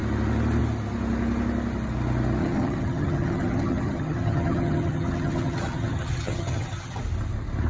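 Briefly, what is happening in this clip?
Komatsu D20P bulldozer's diesel engine working.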